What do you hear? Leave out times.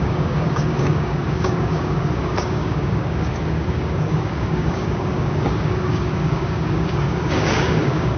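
Steady low hum of kitchen machinery such as an extractor fan or oven blower, with a faint steady tone.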